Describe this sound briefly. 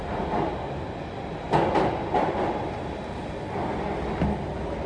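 Alstom Metropolis C830 metro train heard from inside the car, pulling away from a station: its motor whine climbs in pitch and the running noise grows louder as it picks up speed.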